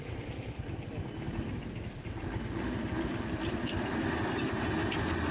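Diesel truck engine running under heavy load, getting louder from about halfway through as the truck is forced up a slope.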